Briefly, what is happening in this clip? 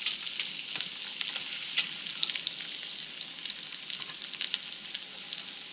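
Sliced onions frying in hot oil in a steel kadai.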